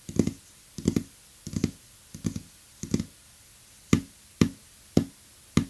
Sound effects > Human sounds and actions
Fingertips tapping on table 01
I recorded my fingers tapping on my desk.
thud, tapping, fingertip, tap, touch, table, knock, finger, wood, hit